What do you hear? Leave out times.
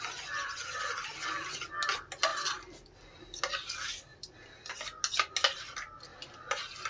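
A metal spoon stirring hot milk in a small steel cup to cool it. It makes rapid, uneven clinks and scraping against the cup's sides.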